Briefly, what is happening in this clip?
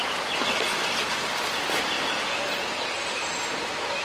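Steady outdoor background noise.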